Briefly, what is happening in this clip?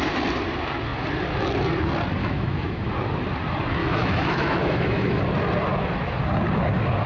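Loud, continuous jet engine noise from a delta-wing fighter jet flying a display overhead.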